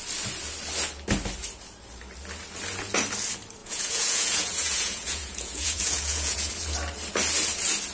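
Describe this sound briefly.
Clear plastic wrapping crinkling and rustling as it is pulled off and handled around a square delivery backpack, with a few sharp knocks as the bag is turned over.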